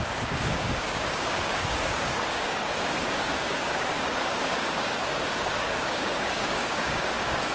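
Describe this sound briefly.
Spring stream rushing over rocks in small rapids.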